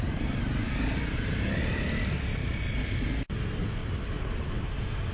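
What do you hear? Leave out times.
Small dual-sport dirt bike engines running on the move, their pitch rising and falling with the throttle, over a heavy low rumble. The sound cuts out for an instant late on.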